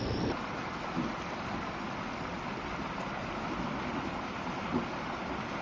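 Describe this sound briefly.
Steady storm noise of wind and rain, with a few short knocks.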